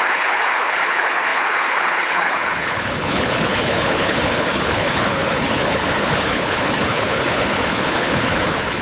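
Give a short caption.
Steady rush of water running over rocks: river rapids.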